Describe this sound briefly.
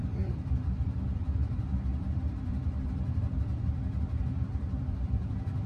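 Steady low rumble with a faint even hum, the constant background drone of machinery or ventilation, with a couple of faint clicks.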